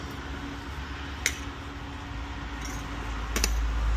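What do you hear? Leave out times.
Power drill with a diamond core bit cutting into a stone threshold.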